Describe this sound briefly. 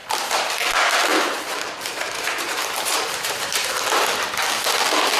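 A long latex modelling balloon being bent and shaped by hand, its rubber rubbing and crinkling against itself and the fingers.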